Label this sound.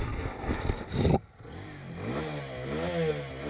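motorcycle engine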